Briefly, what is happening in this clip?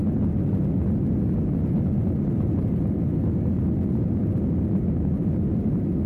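Airbus A321 jet engines and airframe heard from inside the passenger cabin as a low, steady rumble while the airliner taxis.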